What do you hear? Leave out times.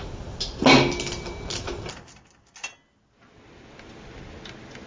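A few separate metal clicks and clinks from a ratchet and 13/16 spark-plug socket as the old spark plug is backed out.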